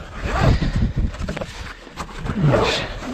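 Nylon ratchet-strap webbing being pulled and fed through by hand, with two rasping pulls, about half a second in and around two and a half seconds in.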